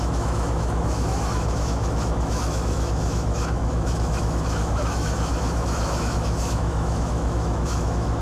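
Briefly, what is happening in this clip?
A large engine running steadily with an even, unchanging hum.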